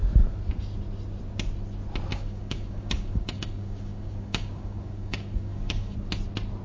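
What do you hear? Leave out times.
Chalk writing on a blackboard: a string of sharp, irregular chalk taps and short strokes as words are written, over a steady low hum.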